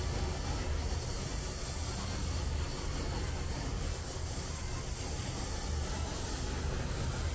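Steady loud rumble and hiss of spray painting in a paint booth: the booth's airflow with a spray gun running.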